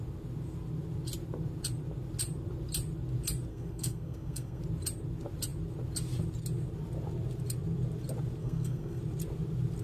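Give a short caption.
Small stone pestle grinding and scraping in a miniature stone mortar. A run of short rasping strokes comes first.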